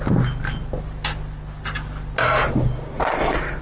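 Desk handling sounds: small plastic and metal model parts and a clear plastic blister tray clicking and clattering as they are set down, followed by two louder rustles of paper as the magazine is opened.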